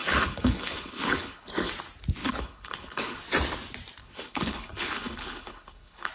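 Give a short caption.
Hands kneading, folding and squeezing a large mass of clay-mixed slime: sticky squishing with dense crackling and popping as air pockets burst, in bouts broken by a few short pauses.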